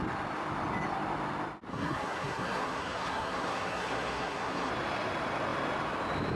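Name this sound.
car door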